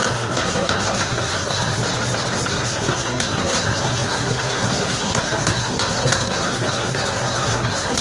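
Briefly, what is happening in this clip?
Forging power hammer running steadily with a low mechanical hum, while a red-hot workpiece sits on its die.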